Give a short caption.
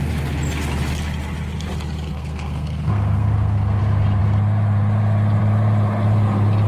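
Case Magnum 7220 tractor's six-cylinder diesel engine running steadily under load while pulling a Lemken Rubin 12 disc harrow.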